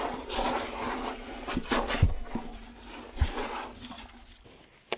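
A person breathing hard amid rustling and scraping of clothing, with a few dull knocks and one sharp click near the end.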